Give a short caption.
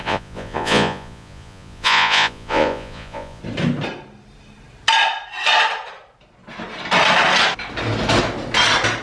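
Dishes and glassware clinking and clattering as a dishwasher is unloaded, with kitchen cabinet doors opening and closing and knocks of items being set on shelves.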